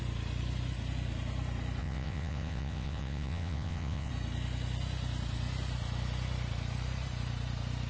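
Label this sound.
motorcycle engine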